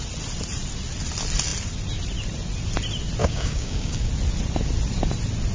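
Leafy shrub branches rustling as they are handled, with a louder rustle about one and a half seconds in and a few light snaps later on, over a steady high hiss and a low rumble of wind.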